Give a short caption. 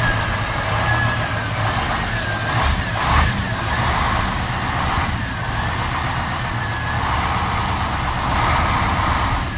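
Ural army truck with a box body driving past on a snowy road.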